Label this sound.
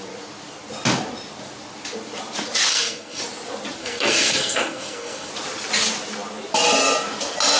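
dishes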